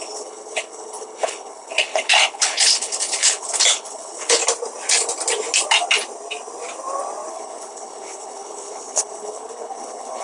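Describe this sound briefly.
Plastic bottle and improvised plastic funnel clicking and tapping against each other and the battery top while acid is poured into a car battery's cells.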